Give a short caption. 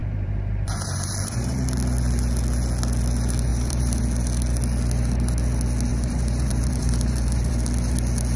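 Shielded metal arc welding with a 7018 low-hydrogen rod.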